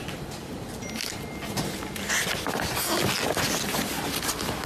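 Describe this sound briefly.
Paper rustling and crinkling as sketchbook pages and a fold-out strip of printed photos are handled and turned.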